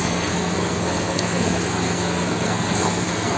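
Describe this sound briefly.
Busy street-food stall ambience: indistinct voices over a steady hum and the frying hiss of an onion-tomato tadka on a large tawa griddle.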